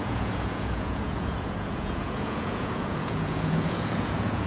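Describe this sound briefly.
Steady hum of distant road traffic, a continuous low rumble with no distinct events.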